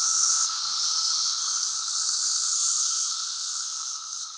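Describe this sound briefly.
Periodical cicadas calling in a steady chorus.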